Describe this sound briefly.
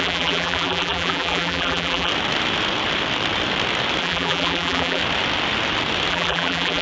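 Loud, steady rush of air with a small motor's high whine, heard from a camera carried aloft.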